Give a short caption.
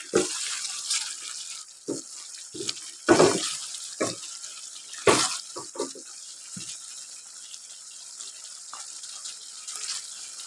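Wooden spatula knocking and scraping against a wok as a meat curry is stirred, in short irregular strokes, over the faint steady hiss of the simmering pot.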